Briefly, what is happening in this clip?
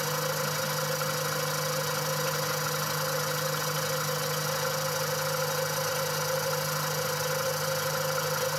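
Benchtop mini mill spindle running a 1.5 mm slitting saw through a metal workpiece to cut a slot.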